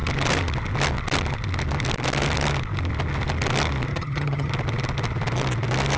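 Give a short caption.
Model airplane engine running, heard through a camera mounted on the plane, very loud and overloading the microphone, its pitch shifting up and down with the throttle.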